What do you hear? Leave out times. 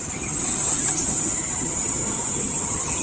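Insect chorus: a steady, unbroken high-pitched drone over a low background rumble, with a few faint short chirps.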